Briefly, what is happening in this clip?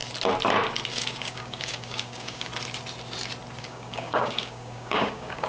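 Plastic packaging bags crinkling and rustling as a battery and charger parts are unwrapped and handled, with cardboard accessory boxes shuffled about.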